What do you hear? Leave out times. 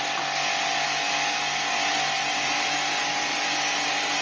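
StarQ W3 electric pressure washer running steadily, its motor and pump humming while the high-pressure water jet hisses against a car door panel.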